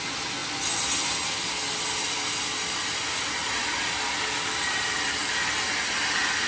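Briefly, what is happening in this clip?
Homemade circular-saw sawmill running steadily.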